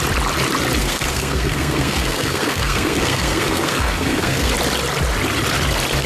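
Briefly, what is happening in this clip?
Water swirling in a whirlpool and draining down the hole at its centre: a steady rush of water with a few small splashes.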